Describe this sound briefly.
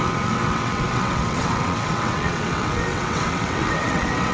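Steady background hum with a few constant whining tones.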